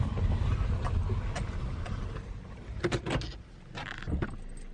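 Car road noise heard from inside the cabin: a low rumble of engine and tyres that fades as the car slows down. A few sharp clicks and rattles come about three seconds in and again about a second later.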